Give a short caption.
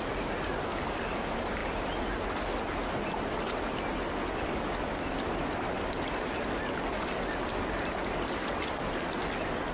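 Water lapping and trickling against the hull of a moored boat: a steady wash with faint scattered ticks.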